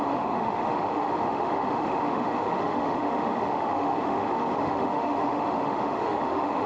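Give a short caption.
Shin-Keisei 500-series electric train with nose-suspended traction motors running at a steady speed, heard from the cab: a steady multi-pitched motor and gear whine over the rumble of wheels on rail.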